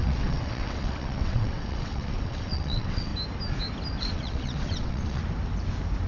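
Footsteps crunching on a gravel path, about two a second, over a steady low rumble. About two and a half seconds in, a small bird gives a quick run of high chirps.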